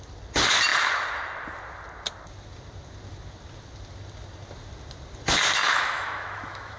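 Two shots from a Keystone Crickett single-shot bolt-action .22 LR rifle, about five seconds apart, each a sharp crack with a long echoing tail. A light click falls between them.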